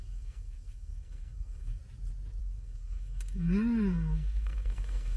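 A person tasting a lemon-filled doughnut hums one appreciative "mmm" about three and a half seconds in, its pitch rising and then falling. A low steady rumble runs underneath.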